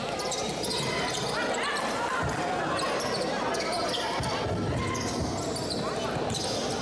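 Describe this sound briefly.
Basketball game in a large gym: a basketball bouncing on the court, with players' and spectators' voices throughout, echoing in the hall.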